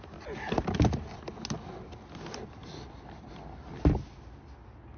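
Clicks and knocks from the removed door trim panel of a 1997 Lexus ES 300 being handled while the door-light wiring connector is unplugged. Two sharp knocks stand out, about half a second in and near the end, with a few lighter clicks between them.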